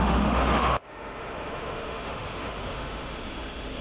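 Wind buffeting the microphone of a bicycle-mounted camera while riding, loud and rumbling, cutting off abruptly about a second in. After that, a quieter steady hum of a car engine and traffic just ahead.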